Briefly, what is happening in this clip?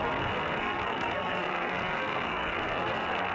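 Senior Telemaster radio-controlled model airplane in steady flight, heard from a camera on board: a loud, unbroken rush of propeller and wind noise with a faint steady hum underneath.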